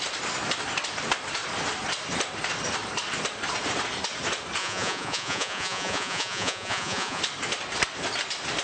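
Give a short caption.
Wooden hand loom clattering as it weaves: a steady, dense run of sharp clicks and knocks from the shuttle and the beater.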